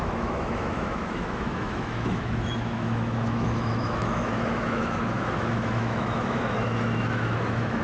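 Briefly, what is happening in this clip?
JR West 223 series electric train at a station platform.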